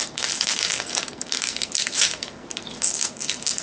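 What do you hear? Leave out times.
Plastic packaging being handled, crinkling and crumpling in an irregular run of crackles.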